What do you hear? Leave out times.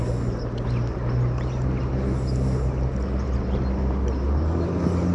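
Motorboat engine running steadily on the river.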